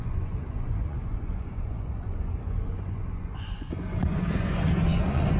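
Steady low rumble of a car being driven, heard from inside the cabin. About three and a half seconds in, a single sharp click, after which the road noise grows louder and fuller.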